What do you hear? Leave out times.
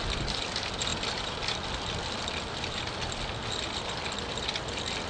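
Steady rushing noise of riding a bicycle along a paved path, wind and tyre noise with a low hum underneath.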